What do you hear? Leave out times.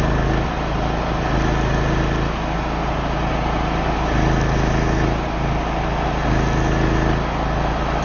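Kamastsu 6900CX 5 kW petrol generator running steadily under the load of an inverter stick welder, with the hiss and crackle of the welding arc over the engine drone.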